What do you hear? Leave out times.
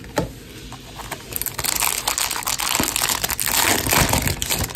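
Wrapper of a 2023 Topps Series 1 baseball card pack crinkling and tearing open.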